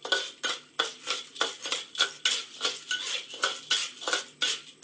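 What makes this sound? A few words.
wok stirring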